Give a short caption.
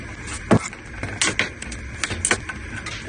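Knocks and clatter of a car amplifier's metal case and loose bottom plate being handled and set down.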